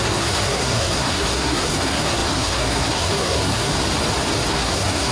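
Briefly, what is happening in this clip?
Steady rushing of a wide waterfall pouring into a pool, an even, unbroken noise.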